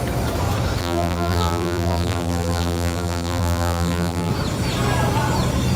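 A bird calling over and over, each call a short high note sliding downward, about one and a half a second, over a steady low background hum.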